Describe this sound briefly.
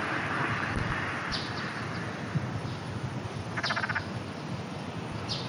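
Distant pond frogs calling.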